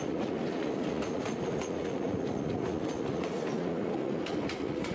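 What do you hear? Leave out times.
Passenger train running along the track, heard from beside the open side of a carriage: a steady rumble of steel wheels on rail with irregular sharp clicks of rail joints.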